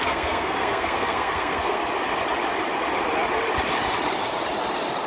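Fast river rapids rushing over rocks: a steady, unbroken wash of water.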